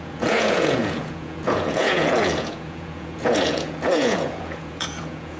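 Stick (immersion) blender pulsed in short bursts in a slow cooker of melting shea butter and oils. Each burst starts abruptly and its pitch falls away as the motor coasts down, about five times, with a sharp click near the end.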